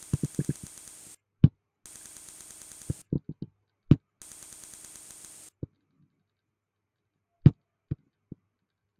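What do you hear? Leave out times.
Computer mouse clicking, single sharp clicks scattered irregularly, about a dozen in all.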